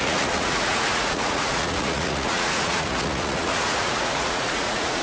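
Loud, steady wind buffeting the microphone over the rush of choppy sea water.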